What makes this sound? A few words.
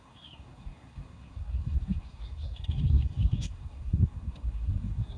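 wind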